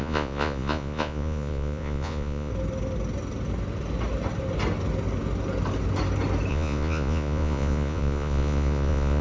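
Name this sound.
hydraulic breaker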